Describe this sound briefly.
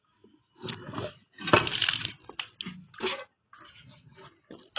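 Wrench and pliers clinking and scraping against the metal fittings of a hand water pump in irregular bursts of metal-on-metal knocks and rasps, as an old nut that keeps spinning is worked loose.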